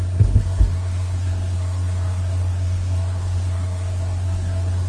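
Steady low electrical hum in the recording, with a faint steady tone above it. Two soft low thumps about half a second in.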